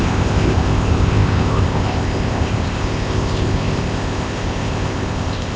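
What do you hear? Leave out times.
Steady city street traffic noise.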